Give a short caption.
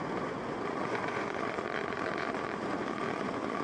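A 1969 Polaris Mustang snowmobile's JLO 372 two-stroke engine runs steadily.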